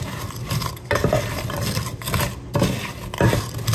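Wooden spoon stirring hard frozen strawberry pieces and sugar in a nonstick saucepan: continuous scraping and shuffling, with several sharper knocks of fruit and spoon against the pot.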